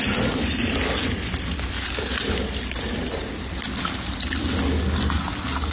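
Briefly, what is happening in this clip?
Dry grass and dead leaves crunching and rustling under footsteps and a stick.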